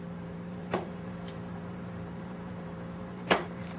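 A few sharp metallic clicks of small steel parts being handled under an engine block, then a louder clack about three and a half seconds in and another at the end: a connecting-rod nut dropped and striking the concrete floor. A steady electrical hum runs underneath.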